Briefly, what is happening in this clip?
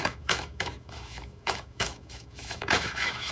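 A deck of tarot cards being shuffled by hand.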